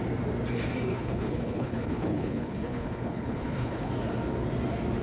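Steady low rumble of a moving escalator, with a single thump a little over one and a half seconds in.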